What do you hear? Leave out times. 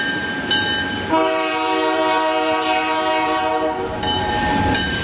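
A diesel freight train led by an MLW M420 locomotive approaches, its engine rumble growing louder.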